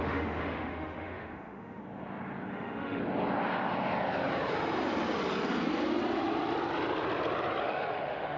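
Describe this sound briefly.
Formation of WWII piston-engine fighters (P-38 Lightnings, a P-51 Mustang and P-47 Thunderbolts) flying past, a loud propeller-engine drone that swells and fades over about three passes, with a swooshing sweep in tone as each pass goes by.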